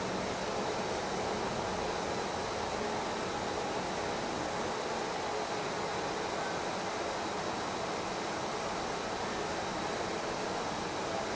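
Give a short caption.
Steady, even running noise of a Ross 40-gallon double planetary mixer driven by a 5 HP single-speed electric motor, with a thin high tone held throughout.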